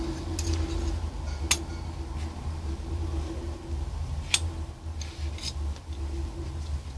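A few sharp metallic clicks and short scrapes from a caliper being handled and slid while measuring the depth of a drilled hole, with the strongest clicks about two and four and a half seconds in. A low steady hum runs underneath.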